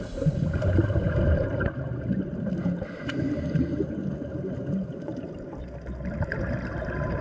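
Muffled underwater gurgling and rumble of a scuba diver's exhaled regulator bubbles, strongest about half a second in and thinning out near the end.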